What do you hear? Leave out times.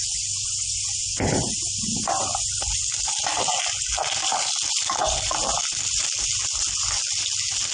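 Sliced potatoes sizzling steadily in hot oil in a granite-coated frying pan.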